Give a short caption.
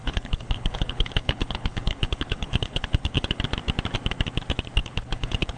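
Fast, continuous typing on the keyboard of a 1970s video display terminal used for computerized cold-type typesetting: a dense, unbroken run of key clicks.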